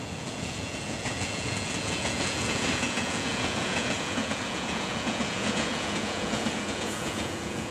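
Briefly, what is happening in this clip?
A passenger train passing close by, its wheels running over the rails.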